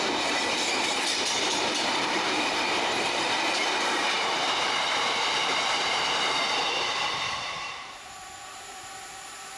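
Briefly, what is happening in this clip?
A Class 59 diesel locomotive.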